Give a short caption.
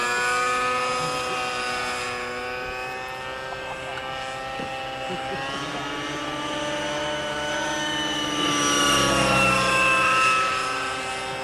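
Two radio-controlled model helicopters, a nitro Align T-Rex 600 and an MS Composite Swift, flying together.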